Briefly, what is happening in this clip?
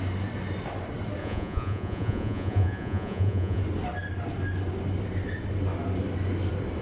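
Intermodal container freight train's wagons rolling past at speed.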